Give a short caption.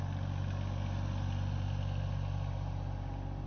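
John Deere 26G mini excavator's diesel engine running, its pitch rising and falling as the hydraulics work the boom, with a few sharp clanks.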